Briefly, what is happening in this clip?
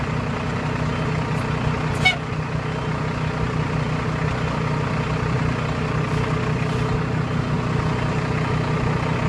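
Cummins 5.9 inline-six diesel in a school bus idling steadily, moments after a cold start. A few brief sharp hissing bursts stand out over the idle.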